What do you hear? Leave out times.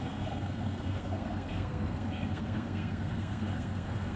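Engine of a small tracked rice-sack carrier running steadily with a low drone as it crawls across a bridge of steel ramps.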